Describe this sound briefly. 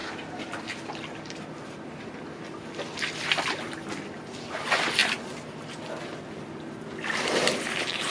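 Common hippopotamuses moving in wet mud right at the camera.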